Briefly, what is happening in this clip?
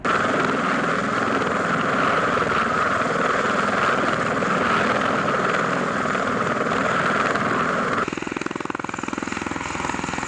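Bell Boeing MV-22B Osprey tiltrotor's two proprotors and turboshaft engines running steadily as it flies and hovers with an external sling load.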